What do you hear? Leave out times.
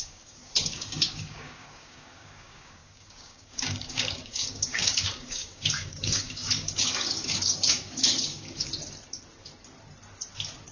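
Water running from a gooseneck tap into a stainless-steel scrub sink, splashing unevenly and rising and falling in loudness as hands and forearms are rinsed under the stream.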